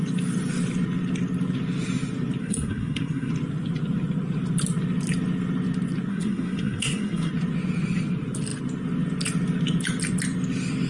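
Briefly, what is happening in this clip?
Close-up mouth sounds of someone biting into and chewing a soft, frosting-filled white chocolate candy bar: scattered small wet clicks and smacks, a couple of them sharper, over a steady low hum.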